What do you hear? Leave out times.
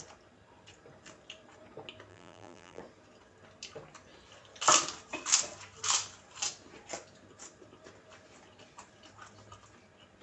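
Close-miked eating.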